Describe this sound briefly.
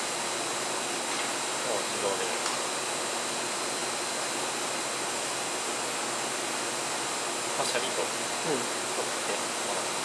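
Steady, unchanging fan-like hiss of running equipment or ventilation, with a thin steady high tone in it.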